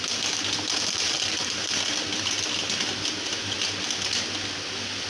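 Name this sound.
clicking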